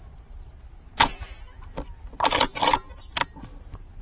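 A single shot from a BSA Super10 .22 PCP air rifle: one sharp crack about a second in. About a second later comes a quick run of four sharp clicks and knocks, then one more.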